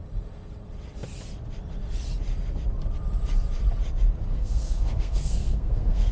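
Tesla Model 3 on winter tyres rolling slowly over packed snow and ice, heard from inside the cabin: a low tyre rumble that builds from about one and a half seconds in, with soft scratchy crunches every second or so.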